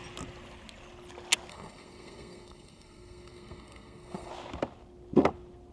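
Pedal fishing kayak under way: faint water noise with a few light clicks and knocks from the boat, the loudest a single knock about five seconds in, over a faint low hum that comes and goes.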